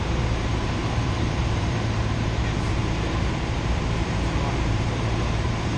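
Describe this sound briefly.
Cessna 172R's four-cylinder Lycoming engine and propeller running steadily in cruise flight, a constant drone heard inside the cabin.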